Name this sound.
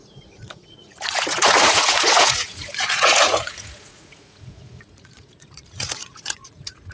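water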